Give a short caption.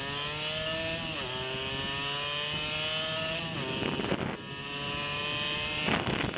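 Rieju SMX 50 cc two-stroke moped engine on its standard exhaust, heard onboard while riding. The engine note climbs through the gears and drops back at each shift, several times, and a few brief thumps cut in.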